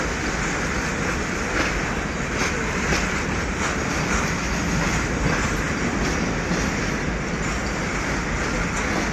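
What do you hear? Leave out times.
Goods train of covered wagons rolling steadily past: a continuous loud rumble of wheels on the rails, with the clickety-clack of wheels running over rail joints.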